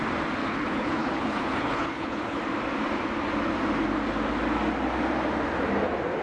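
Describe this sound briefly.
Airbus A380's four Rolls-Royce Trent 900 turbofans at takeoff power during the takeoff roll and climb-out: a loud, steady jet rumble.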